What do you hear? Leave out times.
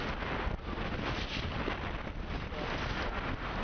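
Strong wind buffeting the microphone in a steady rush with gusts, over choppy open water.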